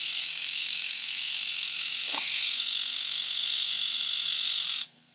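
Small electric eyebrow razor buzzing steadily as it shaves an eyebrow, with a click about halfway through; it cuts off suddenly near the end.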